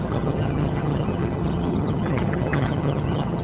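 A horse's hoofbeats, muffled in soft, worked arena dirt, as it lopes through a pole-bending pattern, over a steady low rumble. A few short, faint high chirps are heard.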